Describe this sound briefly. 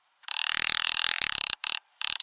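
Gloved hands working Petrobond oil-bonded moulding sand in a wooden casting flask.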